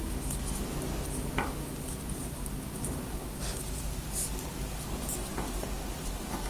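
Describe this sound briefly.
Metal knitting needles ticking lightly against each other and yarn rubbing as stitches are purled, a faint scratchy sound with scattered small clicks.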